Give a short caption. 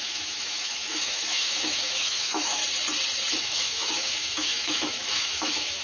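Tomatoes, onions and coriander leaves sizzling in oil in a metal pan while a metal slotted spoon stirs them, scraping and clinking against the pan.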